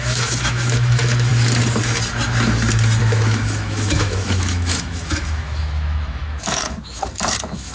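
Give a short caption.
Hands handling plastic fuel-line quick connectors and hoses on a fuel tank's pump module: repeated clicks, rubs and scrapes.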